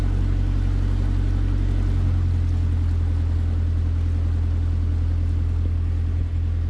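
The water taxi's engine running under way with a steady low drone; its note shifts about two and a half seconds in.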